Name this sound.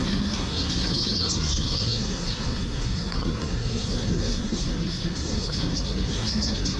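bird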